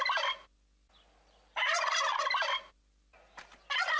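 Turkey gobbling three times, each gobble about a second long and about two seconds apart.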